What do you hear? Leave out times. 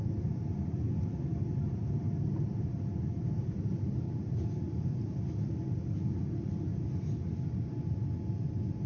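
Boeing 787's jet engines at high thrust on takeoff, heard from inside the passenger cabin as a loud, steady, deep rumble.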